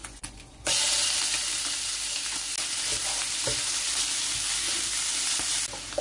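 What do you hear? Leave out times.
Food frying in oil in a nonstick frying pan, a spatula tapping and scraping the pan now and then.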